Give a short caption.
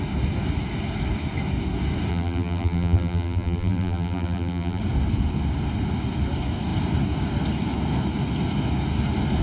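Self-propelled combine harvester running steadily while cutting soybean, its diesel engine and threshing machinery making a continuous low drone.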